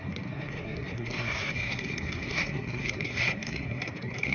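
Thin plastic wrapper of a triangle kimbap crinkling and tearing in short bursts as it is opened, then a bite into the seaweed-wrapped rice ball near the end, over a steady background hum.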